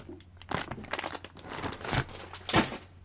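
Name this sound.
plastic bag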